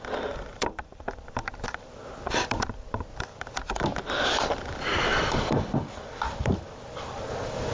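Handling noise: scattered sharp clicks and knocks with bursts of rustling, as the camera is moved and settled, and a hiss that builds near the end.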